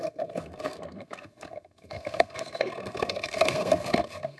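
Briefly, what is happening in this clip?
An action figure's cardboard box and plastic tray and bag being pried open and handled close to the microphone.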